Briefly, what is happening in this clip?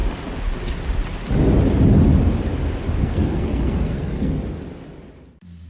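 Rain and thunder.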